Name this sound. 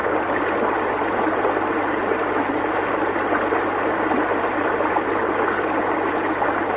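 running water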